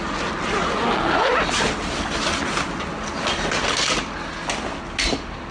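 A fabric carrying bag for a studio-light kit being handled and opened, with rustling and a sweep like a zip about one and a half seconds in, then several sharp clicks and clacks from the kit's parts, the loudest near the end.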